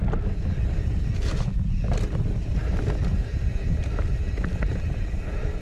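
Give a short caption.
Wind buffeting a chest-mounted action camera's microphone over the rumble of mountain bike tyres on a dirt trail.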